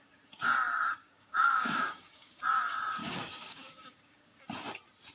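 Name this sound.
crow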